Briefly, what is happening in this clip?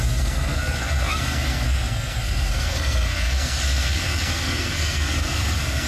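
Low, steady diesel rumble of a small crawler bulldozer and dump truck working, pushing and unloading dirt.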